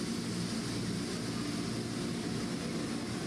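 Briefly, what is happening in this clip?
Steady drone of a stationary 205-series electric commuter train's onboard equipment as it stands at the platform with doors open.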